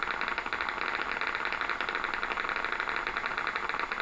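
Single-fibre EMG audio from the machine's loudspeaker: sharp clicks in a fast, even train, about a dozen a second. It is a single motor unit firing steadily under a slight voluntary contraction, with the needle electrode at a good recording position.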